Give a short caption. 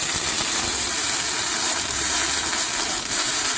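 Dual-pulse MIG welding arc from a RETOP MIG 200 welder, crackling and hissing as wire is fed into the weld.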